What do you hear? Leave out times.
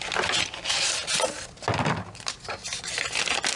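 Unboxing handling noise: a cardboard box and a paper instruction sheet rustling in the hands.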